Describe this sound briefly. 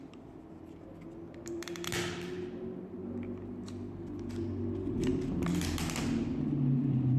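Laser-cut plywood model-kit parts being handled and pressed together: several sharp clicks and taps of wood on wood, with rubbing and handling noise in between.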